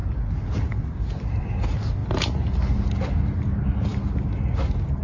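Footsteps on dirt ground with phone handling noise over a low steady rumble, and one sharper click a little under two and a half seconds in.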